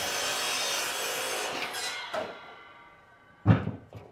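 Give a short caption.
Hand tools working rusted bolts loose on a steel trailer fender.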